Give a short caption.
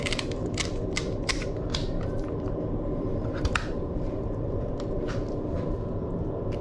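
Tilapia being cut and cleaned by hand.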